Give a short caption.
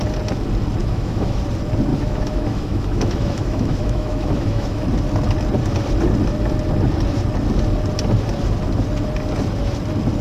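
Mercedes car driving slowly, heard from inside the cabin: a steady engine and tyre rumble over rough brick rubble and gravel.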